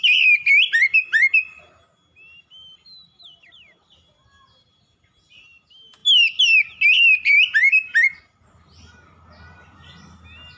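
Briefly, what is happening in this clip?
Oriental magpie-robin singing.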